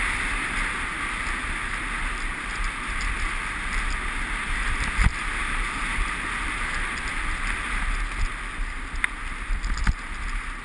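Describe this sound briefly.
Wind rushing over an action camera's microphone during a fast mountain-bike descent, with the rumble and rattle of the bike over rough dirt trail and occasional thumps from bumps.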